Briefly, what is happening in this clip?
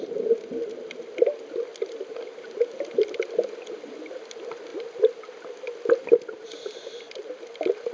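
Scuba diver breathing through a regulator underwater. Four bursts of exhaled bubbles gurgle out at uneven intervals, with short hisses of air between them, over a steady low hum.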